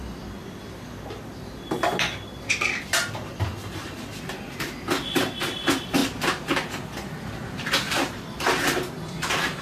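Dishes and utensils clinking and knocking as a bowl is handled at a kitchen sink: a run of sharp clatters starting about one and a half seconds in, busiest in the middle and again near the end.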